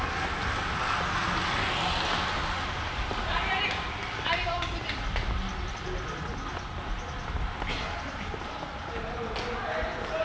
Soundscapes > Urban
250609 09h31 Albi Bd Alsace Lorraine - Walkthough Female Triathlon (bike) - OKM1 Walking
Subject : Walking by while there's a Triathlon event going by. Female cyclists passing by in the walking direction. Date YMD : 2025 06 09 (Monday) 09h31. Location : Bd Alsace Lorraine Albi 81000 Tarn Occitanie France. Outdoors Hardware : Tascam FR-AV2, Soundman OKM1 Binaural in ear microphones. Weather : Clear sky 24°c ish, little to no wind. Processing : Trimmed in Audacity. Probably a 40hz 12db per octave HPF applied. (Check metadata) Notes : That day, there was a triathlon going on. Around 2min I stop by to face the road and let people zoom past. 3 cyclists do so before begin my path again.
OKM1, walking, monday, Tascam, pass-by, Tarn, Soundman, Outdoor, Albi, OKM-1, triathlon, cyclist, Occitanie, In-ear-microphones, bike, France, fpv, 81000, Binaural, ITD, female, 2025, City, june, OKM, FR-AV2, walk